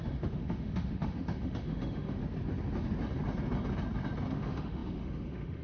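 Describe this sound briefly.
Empty coal hopper cars of a freight train rolling past close by.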